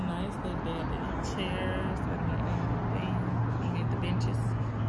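Steady low rumble of road traffic and a running vehicle engine, growing stronger about halfway through, with brief snatches of a voice.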